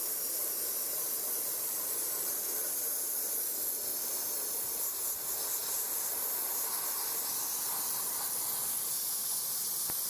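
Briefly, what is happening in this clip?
Dry ice blasting gun spraying a steady hiss of compressed air and dry ice pellets at close range onto a car's front suspension strut and wheel well, blasting off road grime.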